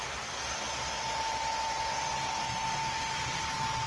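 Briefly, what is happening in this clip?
An HO-scale Athearn EMD SD45 model's onboard sound decoder plays a turbocharged diesel prime mover running steadily through the model's small speaker.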